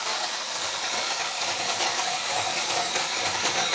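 A saw blade cutting through metal, a steady noise with no clear pitch; the blade is worn, with almost no teeth left.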